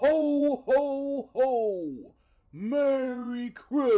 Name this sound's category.
Speech > Solo speech